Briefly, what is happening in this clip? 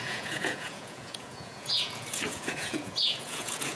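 A large chef's knife slicing through a grilled T-bone steak on a wooden cutting board, with scrapes and cuts of the blade through the crust and onto the board.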